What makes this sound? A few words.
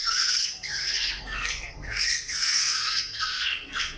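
oriole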